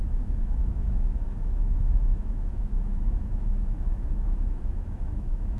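Steady low road and tyre noise with engine hum of a car cruising at about 58 mph, heard from inside the cabin.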